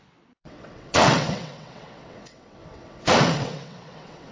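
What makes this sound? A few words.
rifle gunshot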